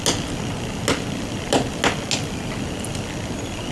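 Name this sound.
woodpecker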